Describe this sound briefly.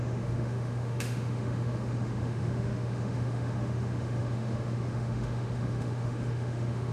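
Steady low mechanical hum, with a few faint sharp ticks.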